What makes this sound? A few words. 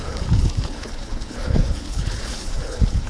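wind noise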